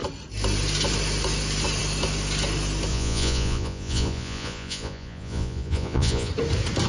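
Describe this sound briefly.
Automatic screw counting and packing machine running: a steady machine hum with a dense rattle of screws moving along its vibrating feed track.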